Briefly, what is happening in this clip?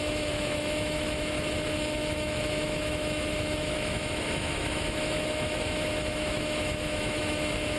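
Electric motor and propeller of a Skywalker FPV plane, recorded from the onboard camera, giving a steady whine at cruise throttle over heavy wind rush.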